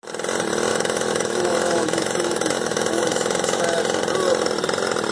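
Mini quad's small single-cylinder engine running steadily at an even speed with a fast, buzzy firing rhythm, starting right at the outset.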